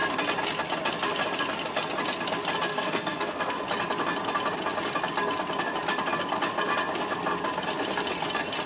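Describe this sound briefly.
Steam ploughing rig at work: a balance plough hauled across the field on a wire rope by a steam ploughing engine's winch, a steady mechanical running with rattling.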